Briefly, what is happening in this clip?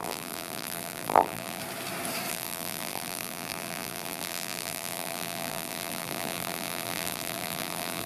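Whole button mushrooms frying in melted butter in a frying pan, a steady sizzling hiss.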